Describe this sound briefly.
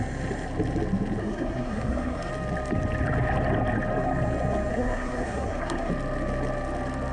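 Underwater sound heard through a dive camera's housing: a steady hum of several held tones over a crackling, rushing water noise.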